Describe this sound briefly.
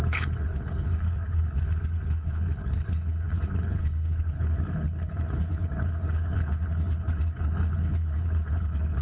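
Steady loud rumble of travel heard on a camera mounted low on a moving vehicle.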